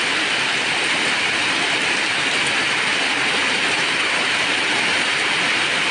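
Heavy rain pouring down: a dense, steady hiss with no let-up.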